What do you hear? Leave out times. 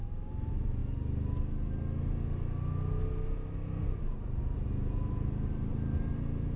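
Toyota Tundra's 5.7-litre V8 with a Magnuson supercharger accelerating hard.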